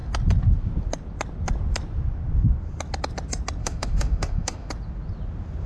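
A squirrel chattering: runs of sharp, dry clicks, about five a second, broken by short pauses. A low rumble swells underneath twice.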